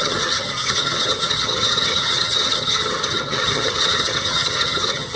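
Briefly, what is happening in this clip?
The spinning centre of a plastic toy wrestling-ring playset turning with a diecast monster truck on it: a continuous mechanical rubbing and rattling.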